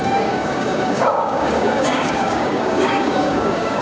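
Small dogs yapping and barking over a constant murmur of voices from the crowd in the hall.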